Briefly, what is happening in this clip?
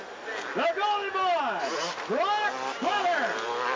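A stadium PA announcer's voice, drawn-out and echoing, continuing the rider introductions.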